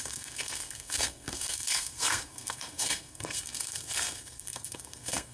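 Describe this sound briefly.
Hands squeezing and poking a lump of glossy black slime, which gives off many quick, irregular crackling pops.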